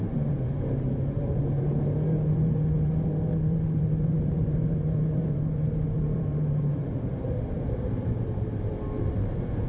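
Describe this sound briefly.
Mitsubishi Pajero Mini's 660 cc four-cylinder engine heard from inside the cabin, pulling and rising in pitch as the car gathers speed on a snowy road.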